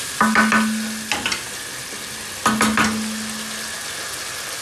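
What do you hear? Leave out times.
Wooden spoon stirring and knocking against an aluminium frying pan.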